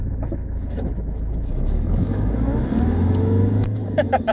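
Range Rover Classic's 200Tdi four-cylinder turbo-diesel engine running under way, heard from inside the cab, its revs rising about two seconds in and easing off again shortly before the end.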